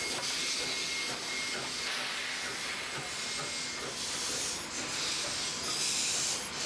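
NSWGR 32 class steam locomotive 3237 passing slowly at close range, hissing steadily from steam escaping low around its cylinders, with a few louder surges of hiss in the second half and rail rumble from the train.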